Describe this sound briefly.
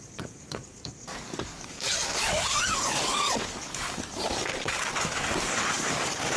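Crickets chirping steadily.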